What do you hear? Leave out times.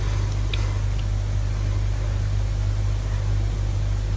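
A steady low hum with a faint hiss over it.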